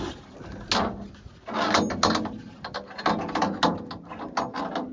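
Knocks and clunks of a boat's engine hatch cover being lifted open, the loudest knock about a second in and a few lighter ones around two to three seconds.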